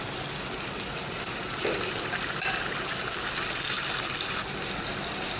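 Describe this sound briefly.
Cornflour-coated boiled chickpeas deep-frying in hot oil in a kadai, a steady fizzing sizzle.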